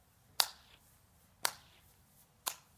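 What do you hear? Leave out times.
Golf club striking a row of golf balls one after another.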